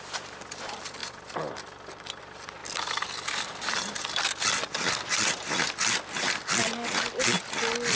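A hand saw cuts into a tree stump. Light scraping for the first three seconds gives way to steady, louder back-and-forth strokes, about three a second.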